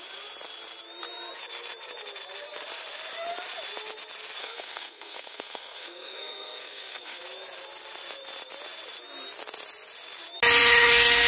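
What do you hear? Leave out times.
Handheld rotary tool with a small burr grinding into a large clam shell.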